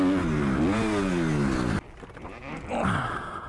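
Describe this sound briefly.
Motocross bike engine being ridden hard, its pitch climbing and dropping over and over as the throttle is opened and closed.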